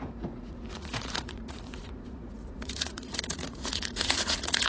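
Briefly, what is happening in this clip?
Trading card packaging being torn open and crinkled.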